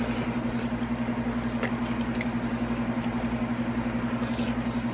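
A steady low hum with a fast flutter, with a few faint, sharp mouth clicks from chewing pizza.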